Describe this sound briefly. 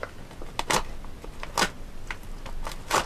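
Brown kraft paper wrapping on a parcel crinkling and tearing as it is pulled open by hand, with several sharp crackles of paper along the way.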